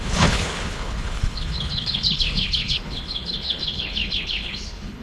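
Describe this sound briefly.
Heavy canvas tent fabric rustling and flapping as it is pulled out and spread.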